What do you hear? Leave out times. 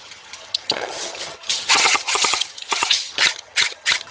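Airsoft HK417 replica rifle firing several rapid bursts of sharp, evenly spaced clicking shots with short pauses between them.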